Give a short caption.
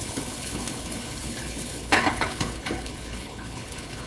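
Popcorn kernels and M&Ms sizzling in a lidded pan on a portable gas burner: a steady hiss with a few sharp pops and knocks.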